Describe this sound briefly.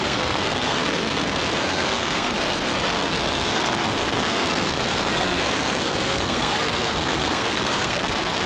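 Steady, loud wind rush over an onboard microphone on a Yamaha SR 500 single-cylinder motorcycle riding at speed, the engine buried under the noise.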